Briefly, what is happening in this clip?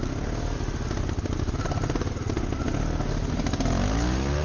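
Trial motorcycle engine running at low revs while ridden slowly over rough ground, its pitch rising and falling with small throttle changes.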